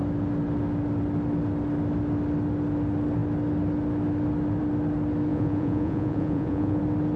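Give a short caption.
Inside the cabin of a McLaren MP4-12C, its twin-turbo V8 holds a steady drone at very high constant speed, mixed with road and wind noise. The pitch creeps slightly upward as the car keeps gaining speed.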